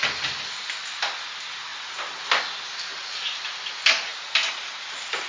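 A few light clicks and knocks of objects handled on a kitchen counter, spaced a second or more apart, over a steady hiss.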